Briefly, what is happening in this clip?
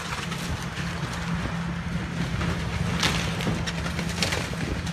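Hitachi hydraulic excavator's diesel engine running steadily under load while it tears down a building, with crashes and clatter of falling debris.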